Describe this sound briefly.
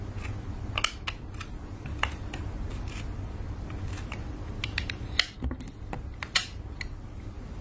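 Metal scraper and knife chopping lipstick into clear slime on an acrylic board: scattered sharp clicks and crunches, irregular, over a steady low hum.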